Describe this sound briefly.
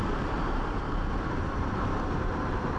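A 2013 Honda XRE300's single-cylinder four-stroke engine running on the move.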